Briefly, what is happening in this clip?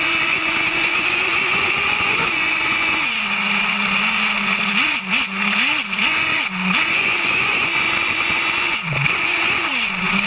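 HPI Savage X 4.6 nitro RC monster truck's small two-stroke glow engine, heard from a camera mounted on the truck.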